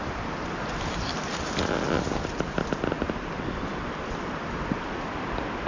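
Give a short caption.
Footsteps crunching and crackling on dry leaf litter and twigs.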